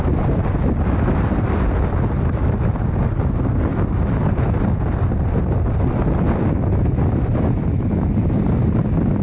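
Strong wind buffeting the microphone: a loud, steady, unbroken noise heaviest in the low end.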